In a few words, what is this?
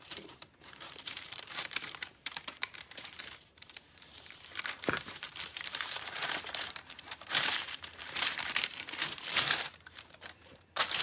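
slime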